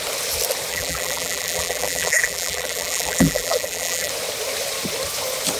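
Concrete blocks being carried and handled: one sharp click about two seconds in, then a couple of soft thuds a second later, over faint outdoor background.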